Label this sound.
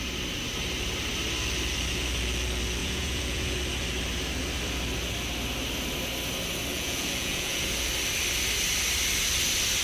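rail grinder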